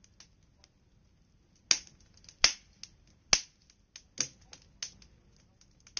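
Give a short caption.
Wood fire crackling: irregular sharp pops and snaps from the burning firewood, sometimes several in quick succession, over a faint low background.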